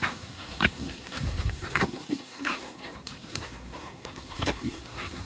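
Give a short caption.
American bully dog panting.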